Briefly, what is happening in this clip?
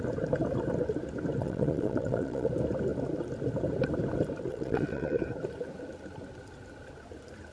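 Scuba regulator breathing, heard underwater.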